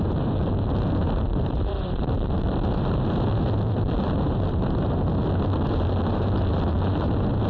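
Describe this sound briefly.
Electric motors and propellers of a small radio-controlled aircraft heard through its onboard camera.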